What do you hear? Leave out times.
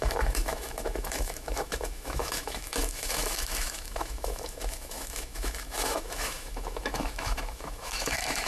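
Cellophane shrink-wrap on sealed trading-card boxes crinkling and tearing as it is slit with a knife and peeled off by hand, among scattered sharp clicks and knocks of cardboard boxes being handled.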